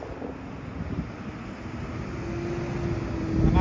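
Street traffic: a low rumble with a steady vehicle engine hum that comes in about halfway and grows a little louder.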